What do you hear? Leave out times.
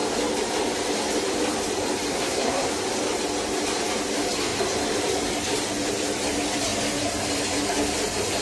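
Betel nut (supari) cutting machine running steadily: an even hum with several steady tones under a dense, loud hiss.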